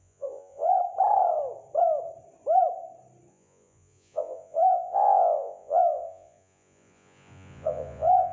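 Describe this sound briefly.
Spotted dove cooing.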